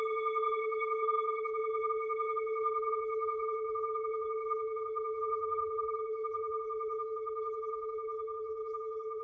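A singing bowl ringing after a single strike, a long, clear tone with a steady wavering pulse, fading slowly.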